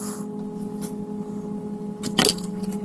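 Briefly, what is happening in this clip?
Hands fitting and pressing thin strips onto a scale-model hull: faint rubbing and scraping.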